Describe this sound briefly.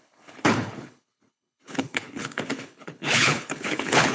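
A large fabric tote bag thumps down onto a table.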